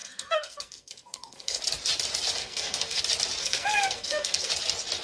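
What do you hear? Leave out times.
A small dog's claws rapidly clicking and scrabbling on a hardwood floor as it strains to pull away, with a few short high-pitched calls that rise and fall.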